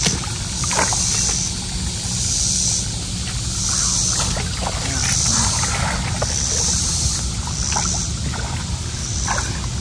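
Water splashing and sloshing as storm debris is pulled by hand from a clogged culvert, over the steady rush of the stream, with scattered short knocks. A high buzzing pulse repeats about once a second.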